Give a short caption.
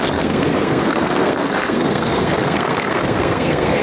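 Steady wind buffeting the microphone over storm surf breaking and washing up a sandy shore of the Baltic Sea.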